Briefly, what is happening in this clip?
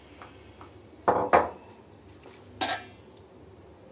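Glass dishes and a stainless steel mixing bowl knocking together.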